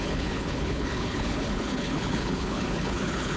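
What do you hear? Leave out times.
Freight train of tank cars rolling past at a grade crossing: a steady, continuous noise of wheels on the rails and cars going by, heard from inside a car.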